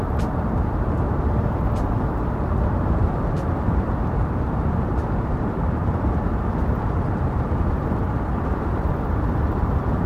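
Steady road noise from a car driving: a low, even rumble of tyres and engine.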